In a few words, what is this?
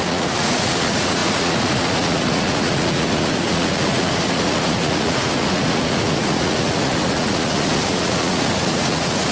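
ocean surf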